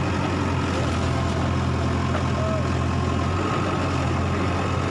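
Diesel engine of a backhoe loader idling steadily, a constant low hum.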